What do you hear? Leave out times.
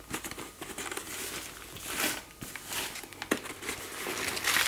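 Plastic bag crinkling and rustling, with a cloth helmet bag rustling, as a half helmet is unwrapped and pulled out, in irregular handling noises with short crackles.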